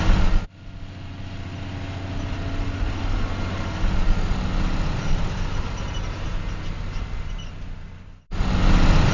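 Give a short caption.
Tractor engine running, heard in spliced sections.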